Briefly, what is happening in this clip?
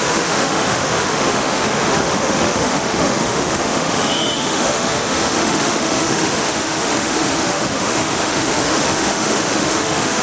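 Loud, steady rush of airflow over the on-board camera's microphone of a Bixler RC plane in flight.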